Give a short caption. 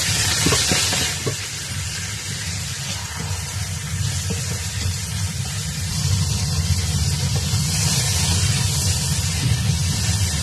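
Blanched bok choy sizzling in hot oil in a stainless steel wok as it is stir-fried with a metal ladle.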